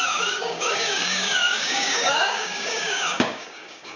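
A toddler's high-pitched, wavering squeals and vocal sounds, with one sharp knock near the end.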